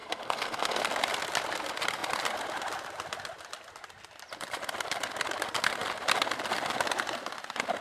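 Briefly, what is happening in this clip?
A flock of domestic pigeons bursting out of a coop, a dense clatter of wing claps and flapping in two waves with a short lull between them. The birds are fleeing in fright from a snake inside the coop.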